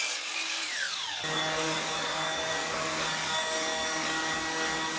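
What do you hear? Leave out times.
Random orbital sander running on a wooden board: a loud, steady high whine over a low hum.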